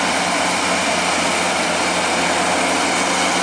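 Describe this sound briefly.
Kubota DC-108X combine harvester, its Kubota 3800 diesel engine and harvesting machinery running steadily under load as it cuts and threshes rice. The sound fades slowly.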